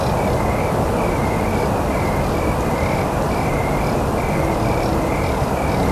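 Evening outdoor ambience: a small animal calling with a short, high chirp repeated steadily about twice a second, over a steady background hiss.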